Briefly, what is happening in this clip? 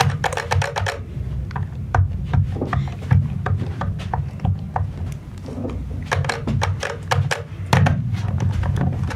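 Kitchen utensils and dishes being handled: a busy, irregular clatter of knocks and clinks, some of them ringing briefly.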